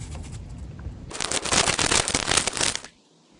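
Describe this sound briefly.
Hands handling and opening small cardboard toy boxes and their plastic wrappers.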